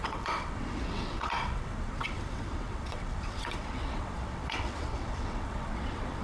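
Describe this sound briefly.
Screwdriver clicking against the steel screws in the aluminium cover plate of a Harley-Davidson Panhead engine case as the screws are run down lightly, just until they touch.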